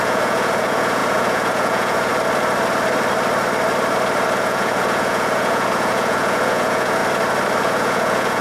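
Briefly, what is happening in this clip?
Bosch Logixx WAS32461GB washing machine in its final spin, set to 1200 rpm: the motor and drum run steadily at high speed with an even whine and hum.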